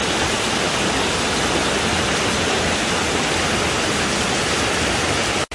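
Steady rush of creek water tumbling over rocks, an even hiss with no pauses. It cuts out for an instant near the end.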